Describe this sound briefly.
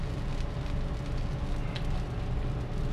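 Rice frying in a hot stainless steel wok, sizzling steadily while it is stirred and turned with a wooden spatula, with frequent short scrapes and taps of the spatula against the pan.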